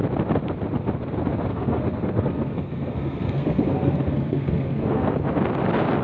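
Heavy wind buffeting the phone's microphone aboard a fast-moving open motorboat, over the steady hum of the boat's motor and rushing water.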